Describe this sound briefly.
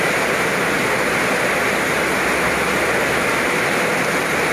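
Heavy tropical rain pouring down in a steady, dense hiss, drumming on the ground and the wet road.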